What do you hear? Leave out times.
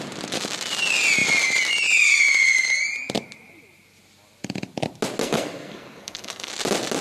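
Consumer firework cakes firing.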